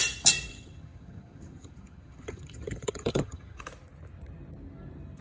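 Handling noise: a brief rustle with a click at the start, then a few light clicks and knocks about two and a half seconds in.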